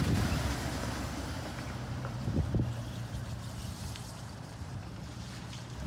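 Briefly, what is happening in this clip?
Ford E450 Super Duty box truck's engine running as the truck drives past close by and pulls away.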